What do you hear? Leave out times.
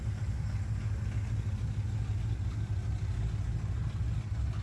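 1987 Chevrolet K10 pickup's engine idling steadily, running again after a head-gasket replacement.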